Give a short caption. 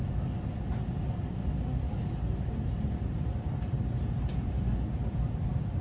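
Steady low rumble of a train running, heard from on board, with a faint steady whine above it.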